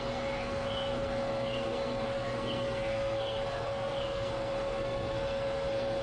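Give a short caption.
Old-style electric blower on a JNR 115 series EMU motor car (MoHa 114-114), running steadily with a strong single-pitched hum.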